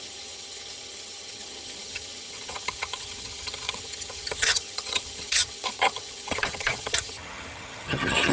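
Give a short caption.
Scattered light metallic clicks and clinks as small carburettor parts and tools are handled and set down on a steel workbench.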